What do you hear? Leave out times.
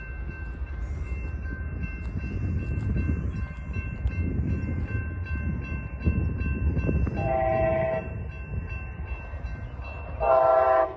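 Horn of an Amtrak Siemens ALC-42 locomotive sounding the grade-crossing signal, two long blasts, a short one and a long one, the last the loudest, over the steady ringing of the crossing bells.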